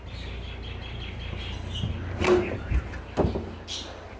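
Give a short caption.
A low rumble of handling noise that swells and fades.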